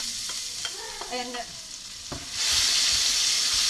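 Chopped onions sizzling in hot frying oil in a pan, stirred with a wooden spatula. A couple of knocks come at the start, and about two and a half seconds in the sizzle turns into a loud, steady hiss.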